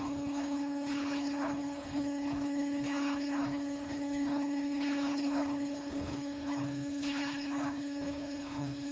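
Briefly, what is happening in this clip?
CNC router spindle running with a steady whine.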